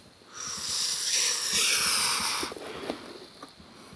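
A person blowing out a long breath, lasting a little over two seconds.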